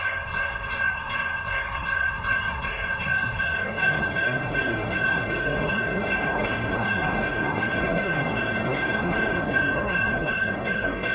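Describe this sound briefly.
Railroad crossing warning bells ringing steadily, several bells overlapping in a rapid, even stroke while the crossing is activated.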